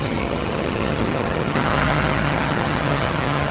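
Street traffic noise: a steady wash of passing vehicles, which gets fuller and a little louder about one and a half seconds in.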